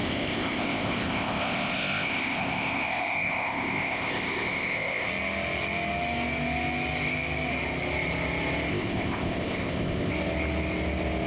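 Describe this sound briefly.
Drag-racing cars accelerating hard down a quarter-mile strip. The engines rev with a climbing pitch that drops back at each gear shift, several times over.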